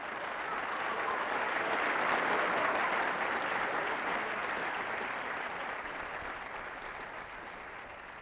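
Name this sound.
applause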